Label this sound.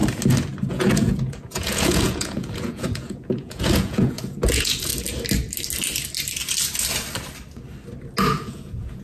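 knife chopping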